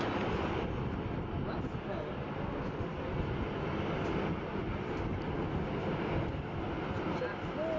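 Boeing 737-800 jet engines (CFM56-7B) running at taxi power as the airliner rolls past, a steady rushing noise.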